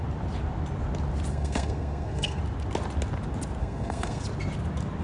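Tennis rally on a hard court: a few sharp pops of the ball being struck by rackets and bouncing, the loudest about four seconds in as the near player hits a topspin forehand. A steady low rumble runs underneath.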